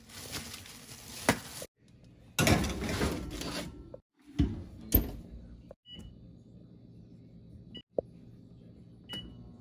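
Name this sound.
food mixing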